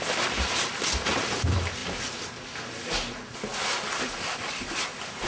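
Rustling and scuffling movement with a few dull thumps, the loudest about one and a half seconds in.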